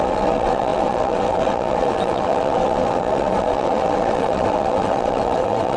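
Steady background noise with a constant low hum on the nest camera's live audio feed. No eagle or eaglet calls are heard.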